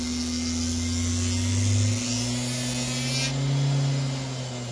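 CNC 3040 spindle's 40-volt brushed DC motor running with a steady electric hum. Its pitch steps up about two seconds in, peaks around four seconds and eases back down near the end, as the motor's speed changes.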